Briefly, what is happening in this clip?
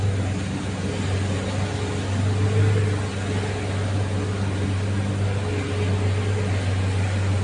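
A vehicle's engine running steadily under load while driving uphill, heard from inside the cab as a continuous low drone that swells slightly now and then.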